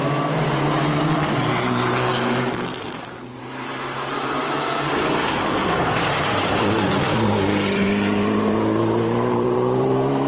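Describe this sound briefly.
Mitsubishi Lancer Evolution rally car's turbocharged four-cylinder engine at full throttle, its pitch climbing in steps through the gears.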